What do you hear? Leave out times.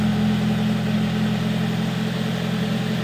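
Diesel engine of a New Holland B115B backhoe loader running steadily, its note shifting a few times, with a few sharp clicks along the way.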